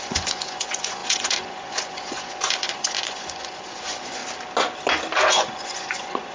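Small metal screws tipped out of a small plastic bag, clicking onto a cutting mat, with the bag crinkling and plastic model parts being handled. Scattered short clicks and rustles, the loudest about five seconds in.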